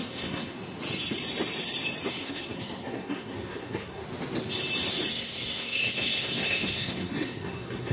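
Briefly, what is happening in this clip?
Passenger coaches rolling through a rail yard: the wheels rumble and click over rail joints and switches.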